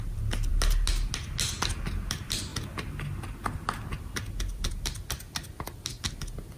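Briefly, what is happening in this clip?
Plastic spatula scraping and breaking up pressed blush powder in a plastic compact: a dense run of small scratchy clicks and crumbling, with dull handling bumps.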